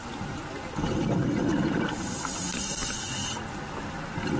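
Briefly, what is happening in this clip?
Scuba diver breathing through a regulator, heard through the camera's underwater housing.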